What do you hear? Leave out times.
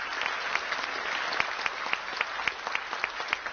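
Concert-hall audience applauding steadily, with sharp individual claps close to the microphone standing out.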